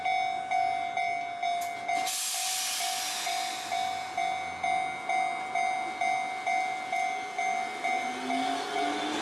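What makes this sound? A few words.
level crossing alarm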